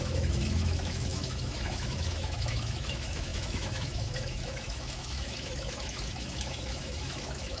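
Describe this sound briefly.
Steady hiss with a low hum underneath: constant background noise, with no distinct rubbing strokes standing out.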